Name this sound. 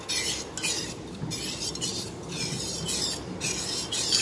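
spoon stirring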